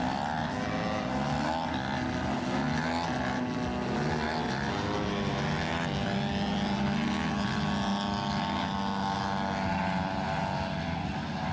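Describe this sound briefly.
Single-cylinder two-stroke gasoline engine (DA-85) of a giant-scale Ultimate aerobatic biplane, running continuously through its manoeuvres. Its note rises and falls with throttle changes and passes.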